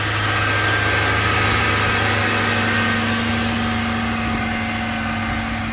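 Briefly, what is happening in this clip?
Cold start of a 2002 Ford Thunderbird's 3.9-litre V8.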